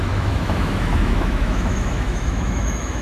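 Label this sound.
bus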